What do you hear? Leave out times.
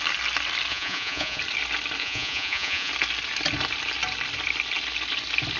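Pigeon pieces frying in hot oil in a non-stick pan, sizzling and crackling steadily. A few short knocks from metal tongs come through as the pieces are lifted out.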